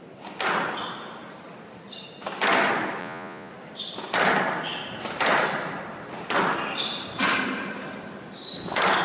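Squash rally: racket strikes and the ball smacking off the walls of a glass court, about eight sharp cracks a second or so apart, each ringing out in the hall, with short high shoe squeaks on the court floor between shots.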